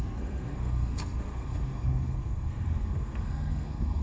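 Steady low rumble of a car heard from inside the cabin as it moves slowly, with a faint click about a second in.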